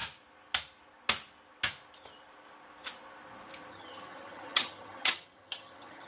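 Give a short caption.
Claw hammer striking copper transformer windings on a metal plate, stripping the scrap for its copper.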